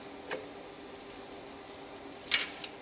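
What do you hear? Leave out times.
Duplex timing chain clinking and rattling against its sprockets and the engine's metal casing as it is worked into place by hand: irregular sharp metallic clicks.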